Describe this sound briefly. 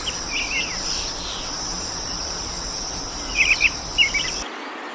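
Birds chirping with short, quick call notes over a steady high insect drone.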